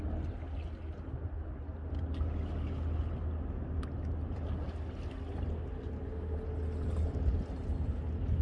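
Steady low wind noise on the microphone over water washing along the hull of a sailboat under way, with a few faint clicks.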